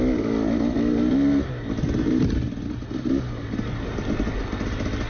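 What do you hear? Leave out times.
Off-road dirt bike engine being ridden on a trail, revving up and down with the throttle.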